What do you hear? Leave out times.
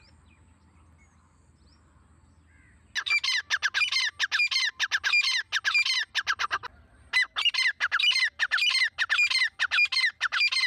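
Grey francolins calling.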